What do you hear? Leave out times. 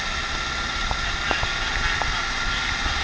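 Vehicle driving along a road: steady, low rumbling road and engine noise, with a few faint ticks late on.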